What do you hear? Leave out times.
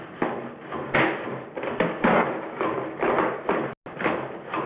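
Sewer inspection camera and its push cable being worked through a drain pipe.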